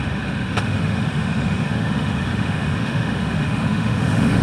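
Car engine running hard as the driver tries to drive out of deep sand, getting a little louder near the end; the car is stuck and the buried wheel does not move. A single sharp click about a second in.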